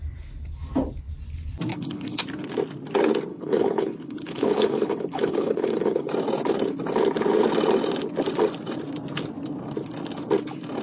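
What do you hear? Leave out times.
Fingers rubbing a rub-on furniture transfer's plastic backing sheet down onto a textured painted cabinet door and peeling it back: a run of scratchy crinkles and clicks.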